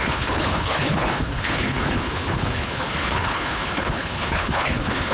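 Wind-driven rain and gusting wind of a microburst thunderstorm, a dense steady rush of noise with a few brief harsher gusts or spatters every couple of seconds.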